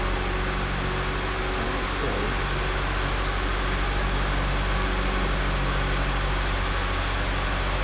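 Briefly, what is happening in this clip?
Steady low mechanical hum with an even hiss behind it.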